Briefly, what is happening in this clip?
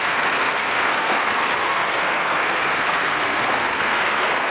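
Concert audience applauding steadily.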